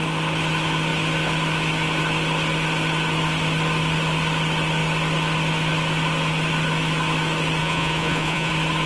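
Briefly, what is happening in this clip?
Table circular saw running with a steady hum while linden wood is fed through the blade.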